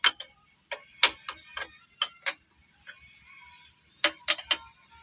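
Sharp metallic clicks and taps, about a dozen at uneven spacing with a pause midway, as hand tools work the fittings on a diesel engine's in-line fuel-injection pump.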